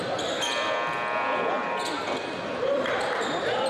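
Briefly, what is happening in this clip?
Live game sound in a gym: basketballs bouncing on a hardwood court, sneakers squeaking, and spectators chattering.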